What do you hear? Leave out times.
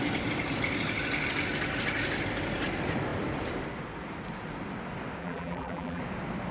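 Two Class 47 diesel locomotives, each with a Sulzer 12LDA28 V12 engine, hauling coaches away under power.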